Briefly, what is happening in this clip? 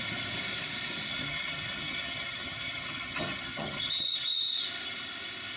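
Narrow-gauge steam tank locomotive 764.469 moving slowly past, with steady steam hiss and the knocking of its running gear and wheels on the rails.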